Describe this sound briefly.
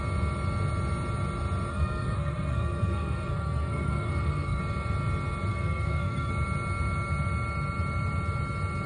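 An AgustaWestland AW139 twin-turbine helicopter in flight, heard from inside the cabin: a steady, loud low rumble of rotors and engines, with several steady high whining tones held over it.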